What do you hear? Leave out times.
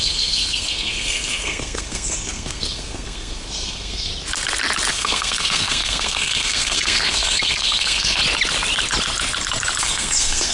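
Forest ambience with small birds chirping and twittering.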